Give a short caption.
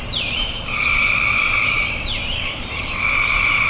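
Frogs croaking.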